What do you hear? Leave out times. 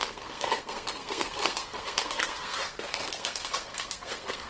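Baking parchment crinkling and rustling in quick, irregular crackles as hands lift it to roll a slab of raw minced meat in a baking tray.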